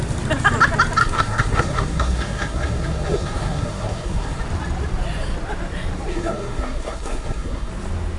The fruit and veg market, Reading, UK - Buying lemons
Market traders all over the UK have specific ways of vocally promoting their wares to passersby; here is the man selling lemons and cherries one Saturday, in Reading’s Street Market. Recorded with a pair of Naiant X-X omni-directional microphones.
England, UK